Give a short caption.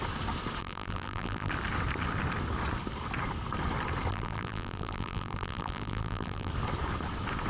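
Mountain bikes riding fast down a dirt trail: tyres rolling on dirt and the bikes rattling and knocking over bumps.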